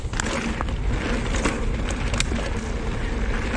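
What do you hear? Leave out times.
Riding noise of a full-suspension electric mountain bike descending a loose, damp dirt trail: wind buffeting the microphone and tyres rolling over the dirt.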